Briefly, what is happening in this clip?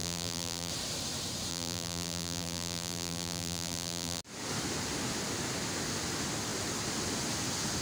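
Water rushing and churning through the open gates of a canal head regulator: a loud, steady rush of white water.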